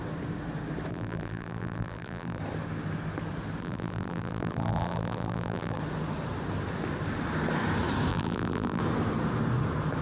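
A motor running with a steady low hum, with a louder rush of noise a little past the middle and near the end.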